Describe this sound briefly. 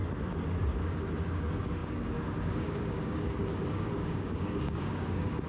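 Many firecrackers and fireworks going off across a town at once, merging into a steady loud rumble, with a few sharper cracks standing out.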